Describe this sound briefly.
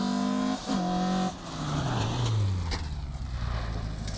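Rally cars at full speed on a gravel special stage, their engines revving high and dropping back again and again through the gears. One car passes close.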